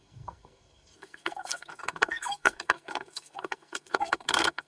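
Metal spoon stirring and scraping a sticky ground-peanut and honey mixture against a plastic bowl: a quick run of scrapes with small squeaks starting about a second in, the loudest near the end.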